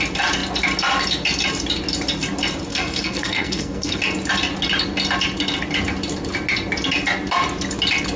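Wet, floured chicken pieces dipped in a water and baking powder mixture and dredged in flour by hand, giving many small irregular drips and light pats over a steady low hum.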